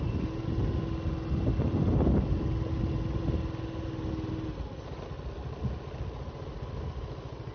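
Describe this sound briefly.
Motorcycle engine running at low speed, with wind rumbling on the microphone.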